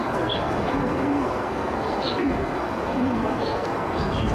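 Birds calling over a steady outdoor background: a few low, arched cooing notes like a dove, mixed with scattered short, high chirps.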